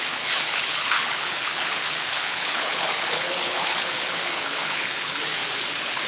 Antoniusschacht, Zürich, Schweiz - Tunnelbau S-Bahn
Zürich, Switzerland, December 1987